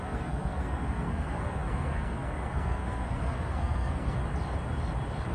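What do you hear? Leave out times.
Steady low rumble of distant aircraft and traffic.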